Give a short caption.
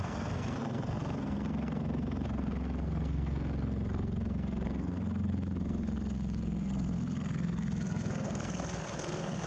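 Bell Boeing V-22 Osprey tiltrotor flying low in helicopter mode: its two big proprotors give a deep, heavy rotor beat over the whine of its turboshaft engines.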